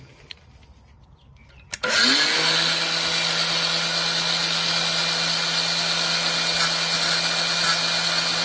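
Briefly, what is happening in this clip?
Angle grinder with a thin cutting disc cutting into a cast aluminium engine sump: a harsh, steady cutting noise over the motor's whine.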